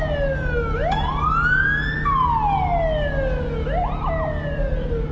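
Police car siren wailing in slow sweeps, its pitch rising and falling over about a second and a half each way. A short quick blip comes about four seconds in, all over a steady low hum.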